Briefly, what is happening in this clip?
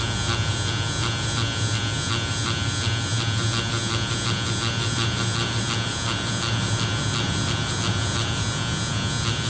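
Quantum One permanent makeup machine with a single-needle cartridge buzzing faintly and steadily as its needle shades pigment into latex practice skin.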